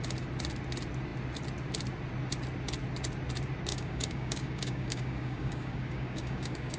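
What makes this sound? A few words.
wood carving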